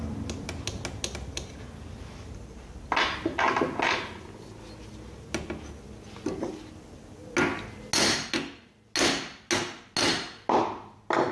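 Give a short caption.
Irregular sharp metallic clicks and taps, some with a brief ring, as a handsaw's steel teeth are handled and checked for set.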